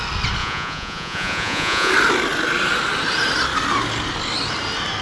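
Electric RC cars' brushless motors whining, the pitch rising and falling as the cars speed up and slow down around the track, with tyre noise underneath; loudest about two seconds in.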